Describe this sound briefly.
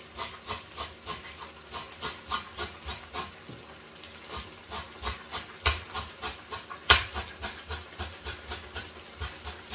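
Kitchen knife chopping fresh dill on a cutting board.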